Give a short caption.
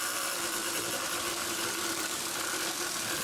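Kawasaki KDX125's two-stroke single-cylinder engine, fitted with an RSV expansion-chamber exhaust, running steadily at low revs as the bike rolls slowly off.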